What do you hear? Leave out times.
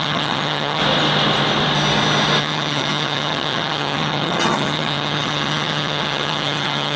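Radio-controlled MAN 8x8 hook-lift truck running steadily with a constant hum and high whine while its hook arm pulls a loaded dump container up onto the chassis.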